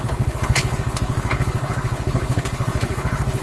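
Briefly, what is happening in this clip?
Motorcycle engine running steadily at low revs, an even pulsing note.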